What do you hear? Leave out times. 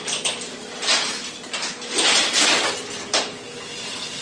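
Plastic clicking and clattering from a K'Nex fruit machine's mechanism: a series of irregular sharp clicks and knocks.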